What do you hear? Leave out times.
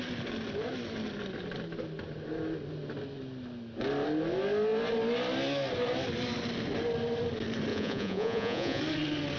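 Tyrrell P34's Cosworth DFV V8 racing engine revving hard through the gears, its pitch climbing in each gear and falling back at the shifts and under braking.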